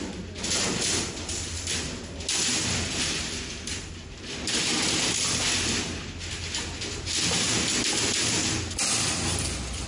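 Long steel rebar being dragged and handled, the bars scraping over the concrete floor and rattling against each other in several surges, some starting suddenly.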